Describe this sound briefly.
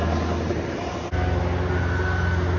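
Diesel engine of a Caterpillar 943 crawler loader running.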